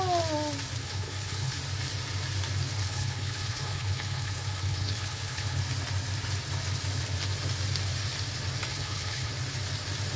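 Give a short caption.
Shell-on prawns sizzling on a hot ridged grill pan, a steady hiss, with metal tongs clicking lightly as they turn the prawns.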